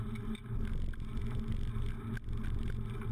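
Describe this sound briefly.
Loud, steady low rumble of wind and riding vibration on a camera mounted on the handlebars of a beach cruiser bicycle in motion.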